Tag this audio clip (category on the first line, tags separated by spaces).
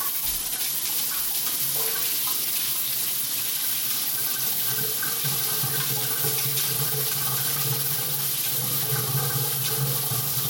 Sound effects > Objects / House appliances
turn-on turn-off drop drops Phone-recording big rain drip drips run shower